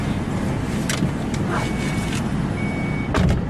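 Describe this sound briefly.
A car's engine running steadily, heard from inside the cabin.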